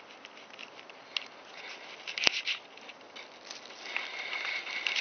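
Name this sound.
rush mat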